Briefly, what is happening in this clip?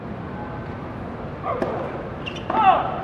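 Tennis rackets striking the ball.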